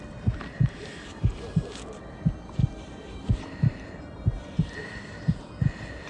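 Slow heartbeat: low thumps in pairs, about one pair a second, over faint sustained high tones.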